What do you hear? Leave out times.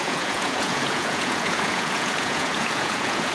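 Shallow rocky stream rushing and splashing over boulders, a steady even rush of water.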